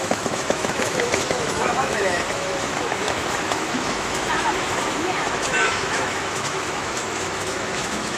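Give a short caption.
Background voices talking over a steady hiss of street-stall noise.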